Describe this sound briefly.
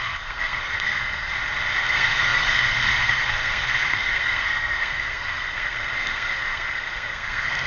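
Wind rushing past the microphone during a paragliding flight, with a steady high-pitched whistle and a low rumble, and a few sharp clicks scattered through it.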